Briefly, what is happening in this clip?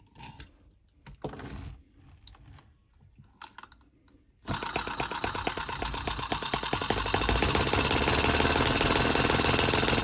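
A few light knocks and taps.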